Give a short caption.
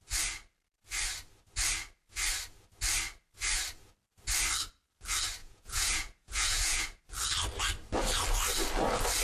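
Bare skin being scrubbed by hand with a scrubber, a dry rasping sound.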